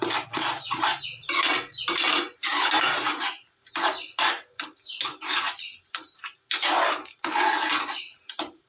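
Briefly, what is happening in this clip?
A steel spoon scraping and stirring a thick semolina and palm-jaggery mixture in a stainless steel kadai, in a run of short, irregular strokes with brief pauses.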